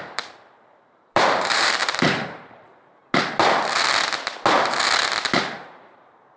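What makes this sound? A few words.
fireworks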